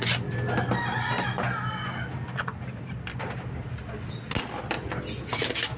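A rooster crowing, one call of about a second and a half near the start, with several sharp clicks and taps around it.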